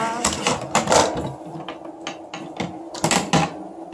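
Hard plastic parts of a Hasbro Fantastic Gymnastics toy knocking and clicking together as the frame is assembled: a string of short, sharp clicks at irregular intervals, the loudest about a second in. A brief vocal sound comes right at the start.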